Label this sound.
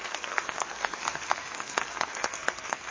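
applause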